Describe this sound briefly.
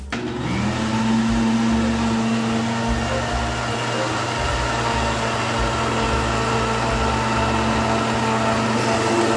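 Countertop blender motor running steadily, mixing a runny pie batter of eggs, oil, water, salt and flour.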